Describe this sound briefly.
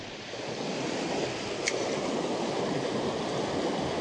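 Creek rapids rushing over rocks.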